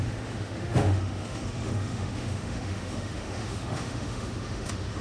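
A steady low machine hum, with two sharp knocks near the start about a second apart, as a knife slices beef liver on a plastic cutting board.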